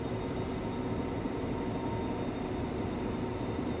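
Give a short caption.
Steady drone of idling Irish Rail InterCity diesel railcars.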